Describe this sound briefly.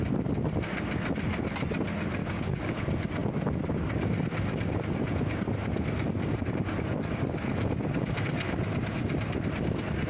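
Passenger train running along the track: steady noise of the coaches' wheels on the rails, heard from an open door close to the wheels.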